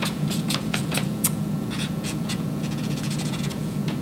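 Short, irregular scratching and rustling clicks over a steady low hum.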